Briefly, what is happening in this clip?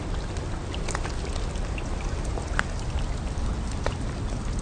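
Steady rain falling.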